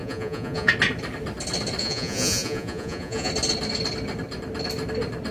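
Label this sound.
equipment hum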